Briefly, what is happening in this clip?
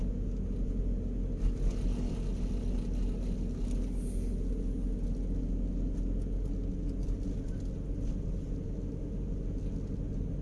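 Motor vehicle's engine and road noise heard from inside the cab while driving: a steady low drone whose pitch shifts a few times.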